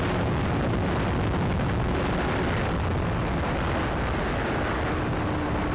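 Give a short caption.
Aprilia GPR150 motorcycle's single-cylinder engine accelerating hard.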